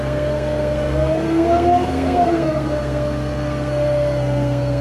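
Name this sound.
telehandler engine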